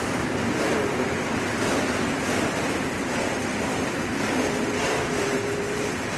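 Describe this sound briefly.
Freight train of HŽ Cargo Eas open wagons rolling past steadily, wheels running on the rails.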